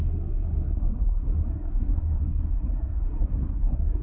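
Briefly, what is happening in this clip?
Cadillac XT5 cruising on the expressway: a steady low road and tyre rumble.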